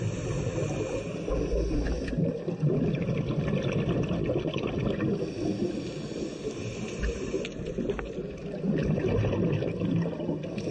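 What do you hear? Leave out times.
Scuba breathing heard underwater.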